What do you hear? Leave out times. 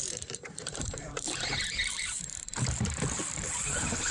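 Spinning reel being cranked to reel in a hooked striped bass, its gears whirring and clicking, with a few sharp knocks from handling the rod and reel.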